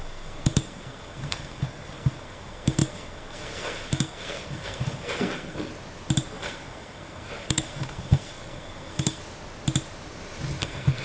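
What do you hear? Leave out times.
Computer mouse buttons clicking, about ten short, sharp clicks at irregular intervals, as menus are opened and items selected.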